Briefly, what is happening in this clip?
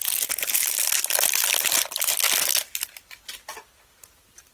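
Plastic wrapping on a trading-card pack being torn open and crinkled by hand.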